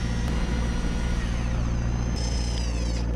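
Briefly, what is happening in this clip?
Steady low drone of the fishing boat's engine.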